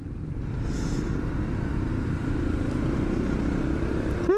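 Motorcycle running steadily on the road, a constant low engine and road rumble. Near the end a short pitched call cuts in, rising then falling in pitch twice.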